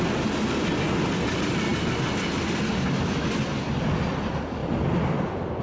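Freight train of tank cars rolling past, steel wheels running on the rails. The last car goes by about four seconds in and the higher part of the sound fades as the train recedes.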